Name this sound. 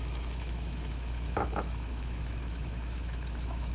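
frying pan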